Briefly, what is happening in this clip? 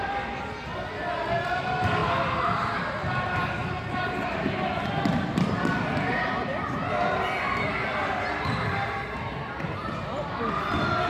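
Basketballs bouncing on a hardwood gym floor amid steady chatter and calls of children and adults, echoing in the gym.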